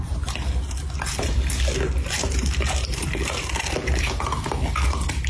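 Golden retriever chewing and gnawing a cooked lamb bone held out by hand: a dense, irregular run of wet crunches and sharp clicks of teeth on meat and bone.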